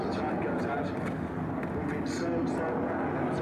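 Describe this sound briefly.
Saab 37 Viggen's single Volvo RM8 turbofan.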